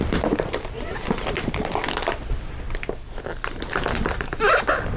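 Clear plastic storage envelopes full of craft paper and embellishments crinkling and rustling as they are handled and shifted, with irregular crackles.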